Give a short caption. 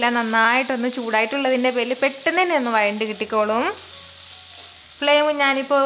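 Tomatoes, curry leaves and shallots sizzling in oil in a clay pot as a spatula stirs them.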